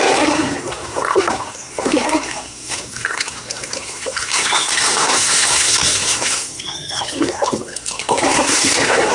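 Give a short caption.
Water sloshing and splashing in uneven bursts as a hand-held mesh sieve is swept through shallow river water and bank grass, with the wader's legs stirring the water.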